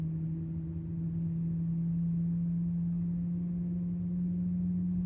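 The GE90-115B turbofan engines of a Boeing 777-300ER, heard inside the cabin just after start-up, give a steady low hum whose pitch slowly rises.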